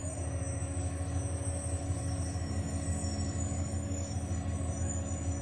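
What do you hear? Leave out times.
Heavy diesel engines of an asphalt paver and the tipper truck feeding it running steadily, a low drone with a constant hum.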